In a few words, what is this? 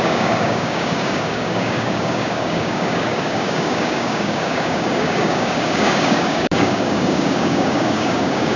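ocean waves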